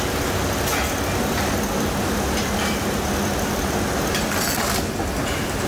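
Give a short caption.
Steel rolling mill running: a loud, steady rumble and drone from the roll stands and their drives, with scattered metallic clanks and rattles as red-hot bar is fed through the rolls.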